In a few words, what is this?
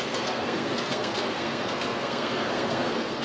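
train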